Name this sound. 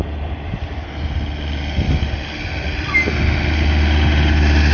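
vehicle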